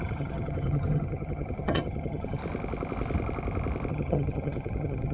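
An engine running steadily at low speed, with two short clicks or knocks about two seconds and four and a half seconds in.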